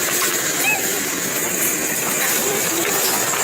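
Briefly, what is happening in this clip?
A few faint, short squeaks from a small monkey, with scattered light clicks and ticks, over a quiet outdoor background.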